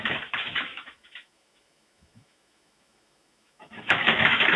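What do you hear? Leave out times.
Dogs scrambling on a wooden floor and a folding tray table being knocked over, heard through a security camera's thin-sounding microphone.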